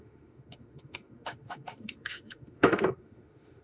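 Hands handling a cardboard trading-card box and a utility knife: a run of small clicks and taps, then a short scraping rustle about three seconds in as the box is pulled open.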